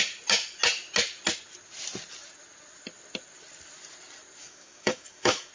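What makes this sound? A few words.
chopping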